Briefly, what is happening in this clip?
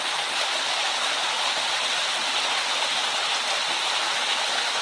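A forest stream running, an even, continuous rush of flowing water.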